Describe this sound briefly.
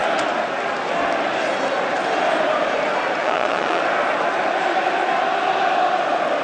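Football stadium crowd singing and chanting steadily.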